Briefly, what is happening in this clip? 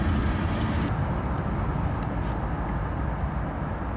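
BNSF diesel-electric freight locomotives passing close by, with a steady low engine rumble and wheel noise.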